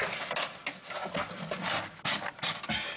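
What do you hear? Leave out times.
Old fuel-tank vent tube being worked loose and dragged out of a 1997 BMW 740iL's frame rail by hand.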